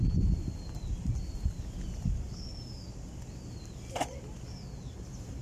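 Footsteps and handling bumps on stone paving and steps, heaviest in the first half-second, with short high bird chirps repeating in the background and one sharp brief sound about four seconds in.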